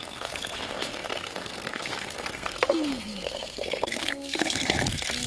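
Water running steadily from an open hose pipe and pouring into a metal pan as rice is rinsed in it.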